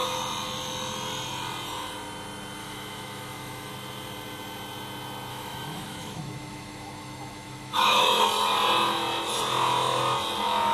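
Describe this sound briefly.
Mini CNC wood lathe running: a steady motor hum under the rough scraping of the cutter taking shavings off the spinning wooden blank.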